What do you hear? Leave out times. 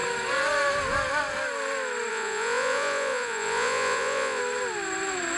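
Brushless motors and propellers of an FPV racing quadcopter, heard from its onboard camera, whining with a pitch that rises and falls continually as the throttle changes. A faint steady high tone runs under it.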